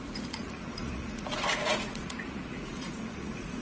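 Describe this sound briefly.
Granola poured from a container into a glass mug of yogurt.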